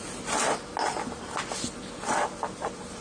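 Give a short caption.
Handling noise: coated work gloves brushing over paper and moving a sensor cable and a hand tool, a string of short swishes and light clicks.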